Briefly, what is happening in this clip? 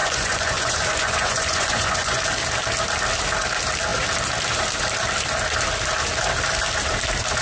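Heavy thunderstorm downpour: rain pouring down steadily as a dense, even hiss.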